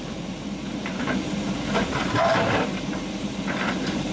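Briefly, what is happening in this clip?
JCB 3DX backhoe loader's diesel engine running steadily while the backhoe digs into earth and rock. Several louder moments of bucket scraping and knocking come through.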